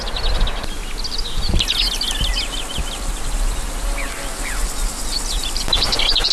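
Small birds chirping in short, rapid runs over a steady low wind rumble on the microphone; the chirping grows louder near the end.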